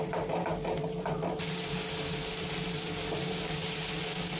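Silicone spatula stirring and scraping a spice masala in a nonstick pan: several quick strokes in the first second and a half, then a steady sizzle of the masala cooking in oil with a little water, over a faint steady hum.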